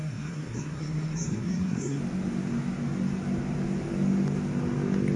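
Steady engine rumble of nearby road traffic, getting a little louder in the second half. A few short high chirps sound between about a half and two seconds in.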